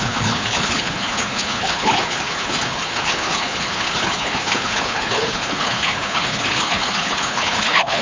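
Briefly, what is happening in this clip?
Steady patter of heavy snowfall falling on the ground and roofs.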